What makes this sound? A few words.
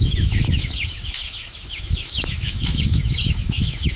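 francolin chicks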